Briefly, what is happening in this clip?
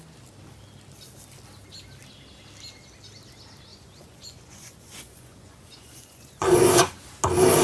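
A hand file rasping on the steel blade tip of an old ratchet screwdriver. After a quiet pause come a few single strokes.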